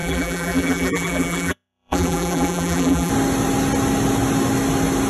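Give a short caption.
CNC milling machine boring a steel workpiece with coolant flowing: a steady, noisy rush of cutting and coolant with faint steady tones.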